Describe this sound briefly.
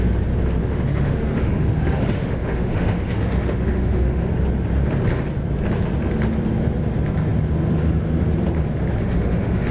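A Scania K280UB bus under way, its 9.3-litre five-cylinder Scania DC9 diesel running steadily over road noise.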